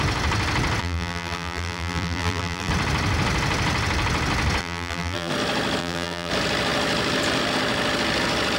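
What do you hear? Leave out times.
Small outboard motor running as the boat motors across the water. Its note changes abruptly a few times.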